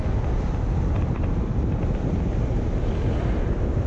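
Wind buffeting the camera microphone on a moving Vespa scooter, a steady low rumbling rush with the scooter's running and road noise under it.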